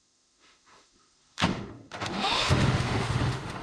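Briggs & Stratton Vanguard engine cranking on its electric starter, worked from a remote starter switch. It starts suddenly about one and a half seconds in, runs for about two seconds and dies away without the engine staying running; it might need a little choke.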